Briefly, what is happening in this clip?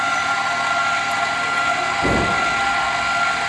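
Electric bar threading machine running with a steady whine of several fixed tones.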